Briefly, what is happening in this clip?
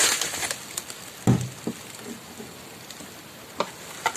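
Plastic packaging and bubble wrap crinkling in bursts, with pauses between. A few sharp clicks and knocks come as small cosmetic items are set down on a table.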